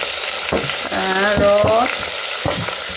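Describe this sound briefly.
Oil and onions sizzling in a metal saucepan as chopped tomatoes, grated carrot and greens are scraped in from a metal tray with a wooden spoon and stirred. Many sharp clicks and knocks of the spoon against the tray and pan run through the frying hiss.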